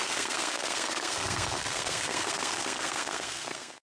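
Fish soup boiling in a clay pot: a dense, even patter of tiny bubbling pops. It fades and cuts off just before the end.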